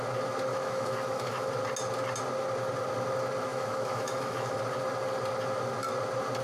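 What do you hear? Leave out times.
Electric fan running with a steady hum. A few light clicks sound over it.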